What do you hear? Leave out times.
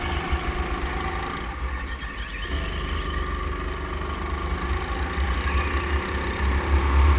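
Go-kart engine running while the kart laps the track, its level swelling and easing several times as the throttle opens and closes through the corners, over a heavy low rumble.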